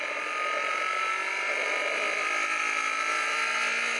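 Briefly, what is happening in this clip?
Recorded knock-sensor signal from a Nissan S13's CA18 engine, played through speakers: the engine's mechanical and valve-train noise as the sensor picks it up, rising in pitch as the engine climbs through the rev range under load.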